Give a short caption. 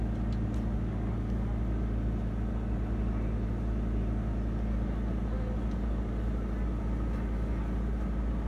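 Steady low cabin hum inside an Airbus A350-900 taxiing after landing, its engines at idle.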